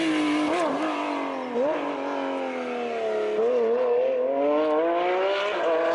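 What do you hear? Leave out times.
Rally car engine running at high revs.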